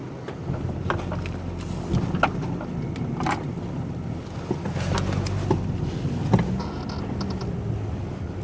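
A car's engine running at low speed as the car drives off, heard from inside the cabin, with scattered clicks and light knocks.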